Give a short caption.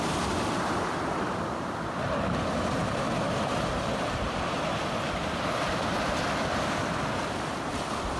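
Small waves breaking and washing up a pebble beach.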